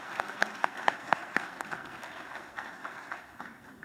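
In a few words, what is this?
applause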